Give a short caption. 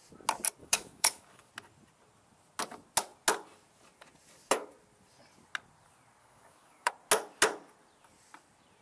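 Metal tools clanking and clinking against metal lawn mower parts being worked on by hand: a string of sharp, irregular knocks, some ringing briefly.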